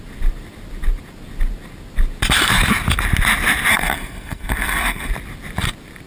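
Footsteps through grass, about two a second, then a few seconds of louder rustling and clicking close to the microphone that stops suddenly.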